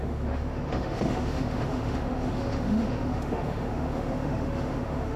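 Car engine idling steadily, a low even hum heard from inside the stopped car with a window open. There is one sharp click about a second in.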